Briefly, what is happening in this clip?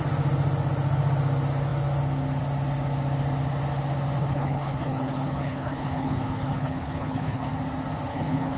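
Class 55 Deltic diesel locomotive's two Napier Deltic engines running steadily while the locomotive stands at the platform: a loud, continuous engine drone whose pitch shifts slightly now and then.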